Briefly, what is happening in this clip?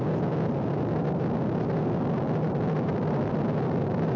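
Steady in-flight cabin noise of a Boeing 777: engine and airflow drone with a low hum under a broad hiss.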